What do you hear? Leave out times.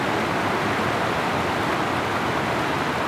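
Mountain stream rushing over rocks.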